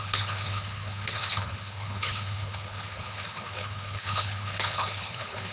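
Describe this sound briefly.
Vegetables and sauce sizzling in a stainless steel wok while a metal spatula stirs them, with frequent clicks and scrapes of the spatula against the pan over a low steady hum.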